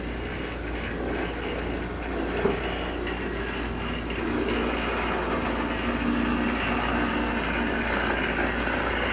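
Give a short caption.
HO-scale brass model 4-6-6-4 Challenger steam locomotive running along the track: faint steady whir of its can motor and drive gearing.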